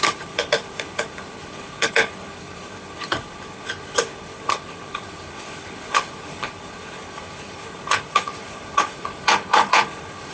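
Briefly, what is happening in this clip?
A tit's bill pecking at the feeder: sharp, irregular taps.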